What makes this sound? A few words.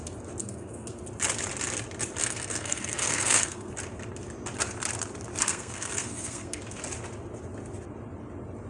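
plastic bag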